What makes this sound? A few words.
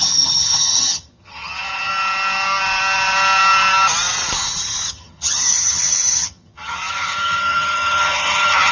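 servo motor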